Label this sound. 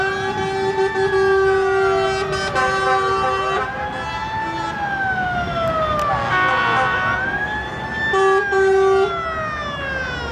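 siren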